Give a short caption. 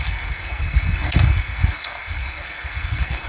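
Irregular low rumbling and thudding on the microphone as a climber moves across rock and scree.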